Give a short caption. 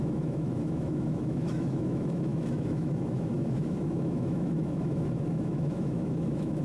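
Steady cabin noise inside a Boeing 777-300ER airliner in flight: its GE90 engines and the airflow over the fuselage heard from a window seat as an even, low drone. A faint steady tone rides on it, with a couple of faint clicks.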